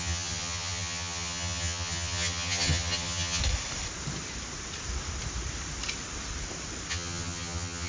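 Light clicks and rattles from folding camp chair metal frames being handled, busiest over the first four seconds. After that there is a steady hiss with a few faint ticks.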